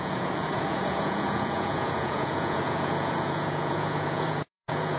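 Steady engine drone: a constant low hum under an even hiss, with no change in speed. The sound cuts out completely for a moment near the end.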